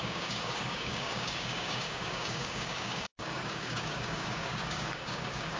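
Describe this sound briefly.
Line-shaft-driven metal lathe running under power, with a steady mechanical clatter of flat belts, shafting and gears.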